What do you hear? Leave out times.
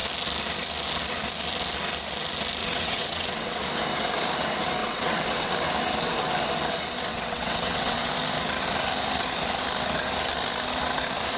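Cooking oil poured into a glass mug, with light clinks of glass.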